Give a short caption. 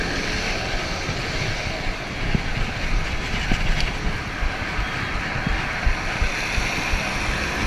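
Wind rushing over the microphone of a camera on a moving road bicycle, a steady fluctuating rush, with tyre and street-traffic noise underneath.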